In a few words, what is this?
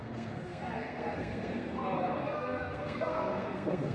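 whistle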